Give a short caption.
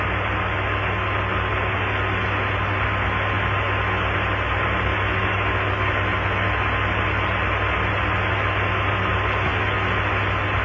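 Steady radio hiss from an open Apollo 11 air-to-ground voice channel with nobody talking, over a constant faint tone and a low hum.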